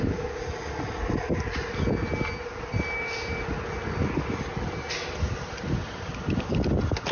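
Power-folding rear seats' electric motors humming steadily as the seat backs fold down, stopping near the end, with scattered low thumps over them.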